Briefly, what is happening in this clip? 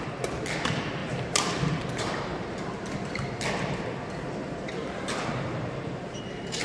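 Badminton hall ambience: irregular sharp racket-on-shuttlecock hits and brief shoe squeaks from several courts over a background murmur of voices, in a large gym.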